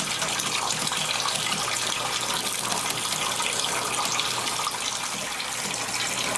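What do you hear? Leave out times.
Bathtub faucet running, water rushing steadily into the tub.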